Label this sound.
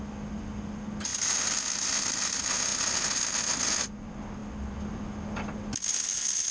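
welder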